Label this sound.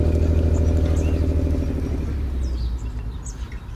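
vehicle engine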